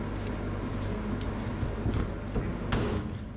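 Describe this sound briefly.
Cleaver chopping raw chicken on a plastic cutting board.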